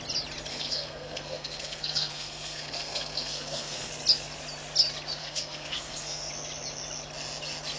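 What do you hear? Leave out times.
Natural pond ambience: many short, high bird chirps and peeps throughout, with several stretches of high insect buzzing. A steady low hum runs underneath.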